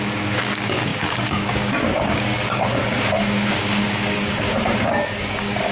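Crinkling plastic bag and rustling cardboard as a bagged power cord and an aluminium rice-cooker inner pot are handled in their box, with scattered clicks and small knocks, the loudest a little after the middle. A steady low hum sits underneath.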